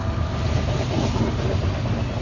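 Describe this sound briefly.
Freight train cars rolling over a bridge with a steady rumble.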